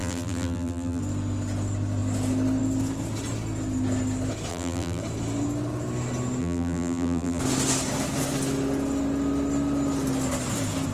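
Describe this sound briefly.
A bus's diesel engine running, heard from inside the passenger saloon.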